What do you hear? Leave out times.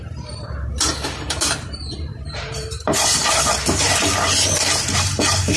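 Wooden spatula stirring and scraping fennel seeds and whole spices (cinnamon, cloves) around a dry nonstick frying pan, dry-roasting them without oil.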